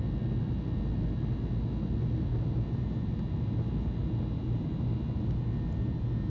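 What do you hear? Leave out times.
Boeing 737-800's CFM56-7B turbofan engines at takeoff thrust, heard inside the cabin during the takeoff roll. A loud, steady low rumble carries a steady high whine from the engine fans.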